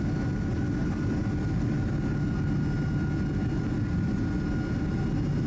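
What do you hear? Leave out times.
Cabin noise of a Boeing 767-300ER in flight, heard inside the cabin ahead of the wing: a steady rush and drone from its General Electric CF6 turbofans and the airflow.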